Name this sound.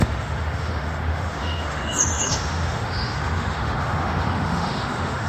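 jet airliner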